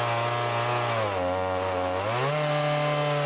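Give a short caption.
Chainsaw on an Alaskan chainsaw mill running at full throttle while ripping a log lengthwise into a board, its pitch sagging now and then under load.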